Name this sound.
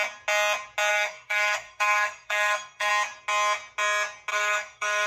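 fire alarm horn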